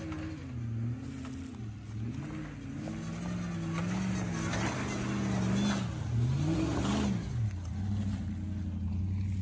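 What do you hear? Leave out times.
Off-road 4x4 engines working on a dirt trail. A steady engine note gives way to an engine revving up and down again and again while a wheel spins in the dirt.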